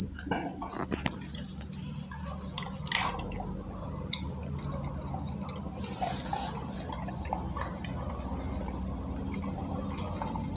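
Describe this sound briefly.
Crickets chirring in a steady high band throughout, with faint scattered clicks of a pit bull puppy chewing and licking raw food.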